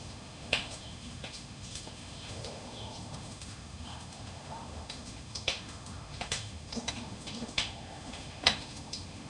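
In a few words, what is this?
knife on plate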